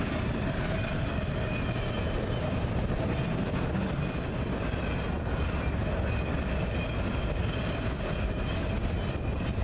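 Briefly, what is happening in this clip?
Union Pacific double-stack container train rolling past steadily: a continuous rumble of steel wheels on rail, with a steady high wheel squeal over it.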